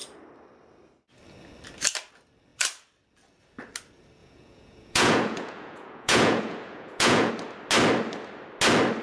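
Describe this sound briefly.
Gunshots from a 7.5-inch-barrel AR-15 short-barrelled rifle fired in steady semi-automatic strings.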